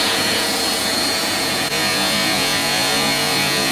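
Steady low hum and hiss with a thin high tone, with a brief drop near the middle.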